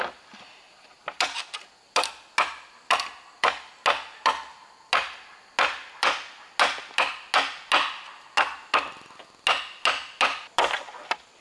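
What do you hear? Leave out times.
Chopping wood.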